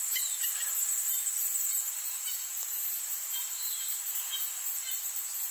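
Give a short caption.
A steady, high, pulsing insect trill runs on throughout.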